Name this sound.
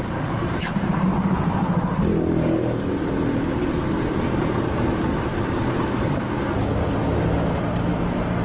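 traffic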